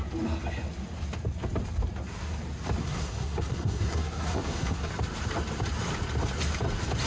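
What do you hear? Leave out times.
Irregular knocks and clicks inside a moored sailboat's cabin over an uneven low rumble.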